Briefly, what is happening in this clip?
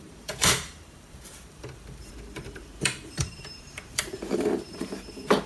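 Wooden parts of a Renoir beechwood table easel being handled: scattered knocks and clacks as its frame and mast are folded and adjusted.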